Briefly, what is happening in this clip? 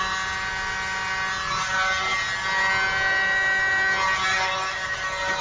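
Tiny battery-powered handheld blower (the "World's Smallest Leaf Blower") running with a buzzing motor whine whose pitch wavers up and down, as it blows across wet acrylic paint on a canvas.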